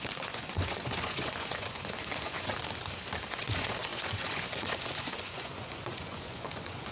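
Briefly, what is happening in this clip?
Steady rain pattering densely on the campsite, a thick stream of individual drops, with a few sharper cracks now and then.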